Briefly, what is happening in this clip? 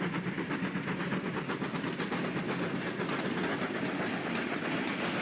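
Steam locomotive hauling a goods train, its exhaust chuffing in a rapid even beat over the run of the wheels on the rails.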